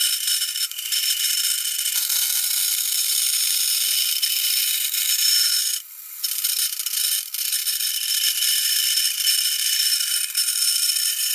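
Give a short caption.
Benchtop bandsaw running and cutting a thin wooden board along a curved line: a steady high whine with a continuous rasping cut.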